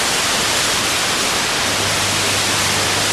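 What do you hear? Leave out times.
Analog television static: the steady hiss of a set receiving no signal.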